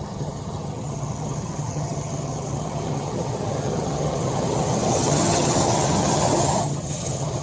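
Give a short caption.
High-pressure jetting machine on test, its nozzle spraying water in a steady hiss with a low rumble underneath.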